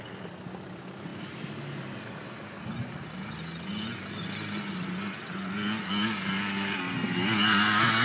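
Engine of an off-road vehicle driven across rough grass, its revs rising and falling, getting louder about seven seconds in.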